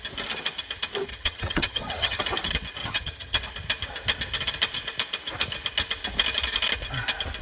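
Rock scrambling up a steep boulder gully: a continual irregular run of small clicks, scuffs and scrapes from climbing shoes and hands on rock and gear shifting, over a faint steady hiss.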